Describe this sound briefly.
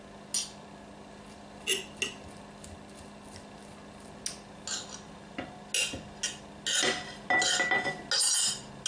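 Metal forks clicking and scraping on a cutting board as roasted chicken breast is pulled apart and shredded, in quick runs of sharp clicks with pauses between.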